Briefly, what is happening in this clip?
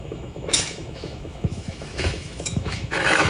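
Scattered light clicks and knocks of kitchen handling at the stove.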